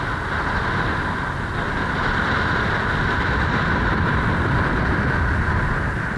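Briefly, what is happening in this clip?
Wind buffeting the camera's microphone on an exposed ridge: a steady, rumbling rush with irregular gusty flutter and a constant hiss above it.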